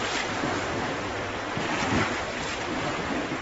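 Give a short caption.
Choppy lake water lapping and washing against a concrete pier, mixed with wind on the microphone. A few louder swells rise out of it.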